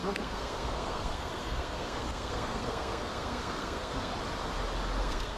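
Shallow stream running over a stony bed, a steady rushing noise, with a few faint ticks on top.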